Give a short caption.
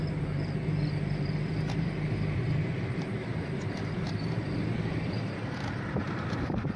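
Car engine and road noise heard from inside a moving car: a steady low drone.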